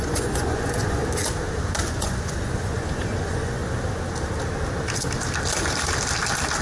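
Steady low background rumble of open-air noise, with scattered sharp clicks and taps. The loudest click comes about one and a half seconds in and another about five and a half seconds in.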